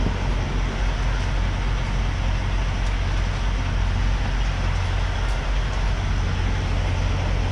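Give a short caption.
Semi-truck driving, heard from inside the cab.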